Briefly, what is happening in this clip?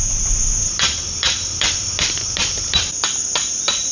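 A tent peg being hammered into gravelly ground.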